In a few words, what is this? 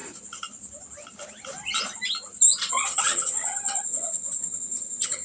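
guinea pig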